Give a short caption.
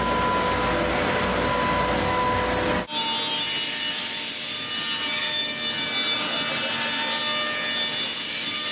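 CNC router spindle and cutter milling a block, a dense cutting noise with a steady whine.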